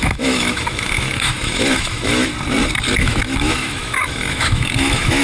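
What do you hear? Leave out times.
KTM 300 two-stroke dirt bike engine revving up and down as it is ridden over a rough trail, with a few sharp knocks from the bike hitting bumps or brush.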